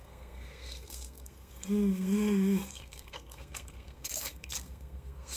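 Close-miked mouth sounds of eating a big mouthful of spaghetti in tomato sauce: wet chewing, smacking clicks and short slurps as the noodles are drawn in. About one and a half seconds in there is a loud hum lasting about a second.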